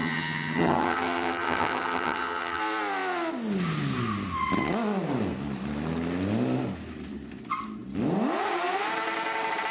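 Modified Smart Fortwo's engine revving hard as it spins its rear tyres in smoky donuts. The revs fall and climb back sharply several times, then hold high near the end.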